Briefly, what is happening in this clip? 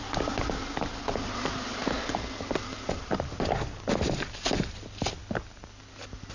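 Footsteps of several people on hard ground, a quick, irregular run of sharp steps and knocks, over a steady low hum.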